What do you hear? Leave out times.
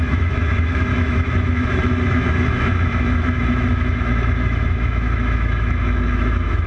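Motorcycle engine running at a steady cruise, with wind rushing over the microphone.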